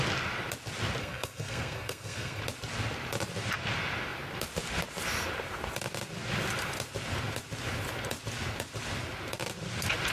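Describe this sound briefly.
Daytime fireworks display.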